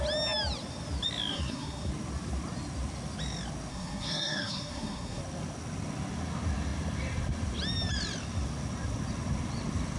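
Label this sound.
animal call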